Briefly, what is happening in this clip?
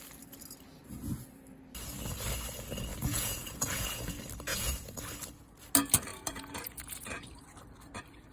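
Sliced bitter melon being handled in a glass bowl.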